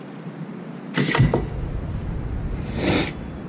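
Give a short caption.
Handling noises from taking apart a Harley-Davidson Sportster CV carburetor.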